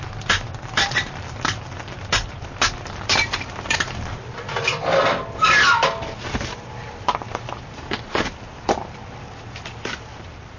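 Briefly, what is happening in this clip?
Kindling and firewood being snapped, handled and fed into a small wood stove.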